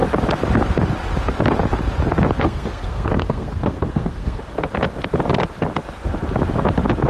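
Wind buffeting the microphone of a camera on a moving vehicle, a steady rush broken by many sharp gusts, with vehicle noise underneath.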